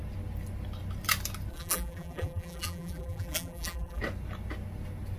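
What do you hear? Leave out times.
Close-up crunching and chewing of thin, crisp black spicy chips, with irregular sharp crunches from bites throughout, over a steady low hum.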